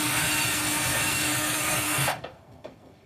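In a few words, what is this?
drill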